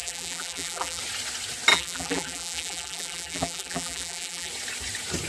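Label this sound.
water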